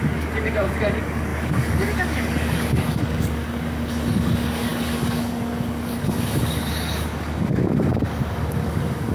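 Steady low hum of an idling vehicle engine with faint voices around it; the hum stops about seven seconds in, just as a brief louder voice is heard.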